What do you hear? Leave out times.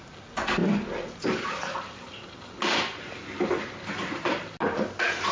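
Spin mop worked in its plastic bucket: several knocks and clunks as the bucket is set down and the mop pushed in.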